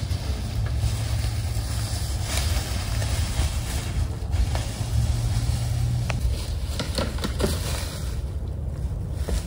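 Footsteps crunching and rustling through dry leaf litter, with scattered small snaps and clicks, over a steady low rumble.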